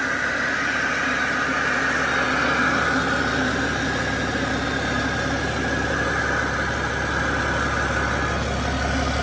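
Cummins ISX12 11.9-litre inline-six diesel engine idling steadily with a high whine running over it. Its low rumble grows stronger near the end.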